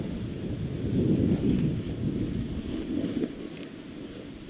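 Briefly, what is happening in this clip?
Skis or snowboard sliding and scraping over packed snow on a downhill run, with wind rumbling on the camera microphone.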